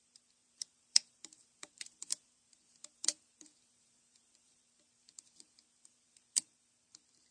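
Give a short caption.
Sparse, irregular light clicks and taps of a metal loom hook against the plastic pegs and stretched rubber bands of a Rainbow Loom as bands are hooked and looped.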